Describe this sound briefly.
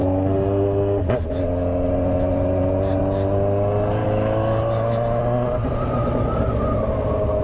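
Kawasaki Z900RS inline-four engine heard from the rider's seat while riding in traffic.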